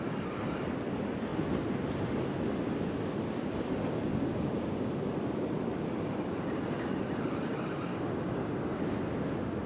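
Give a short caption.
Surf breaking and washing up a beach in a loud, steady, unbroken wash of noise.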